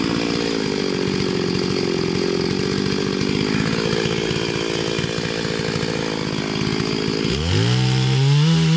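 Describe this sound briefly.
Two-stroke chainsaw running at high revs and cutting wood. Its engine note rises and sags again and again as the throttle and the load of the cut change, with a few brief deep dips.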